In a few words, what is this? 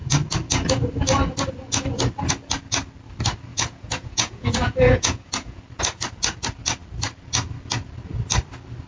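computer mouse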